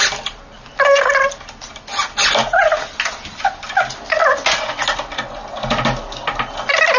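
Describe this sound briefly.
Fast-forwarded sounds of fitting a lock handle to a wooden door: a string of short clicks and brief high chirps.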